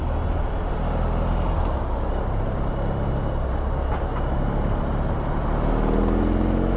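BMW R18's 1802 cc boxer-twin engine running at low speed in traffic with a steady low note. About five and a half seconds in, its revs rise for a second or two.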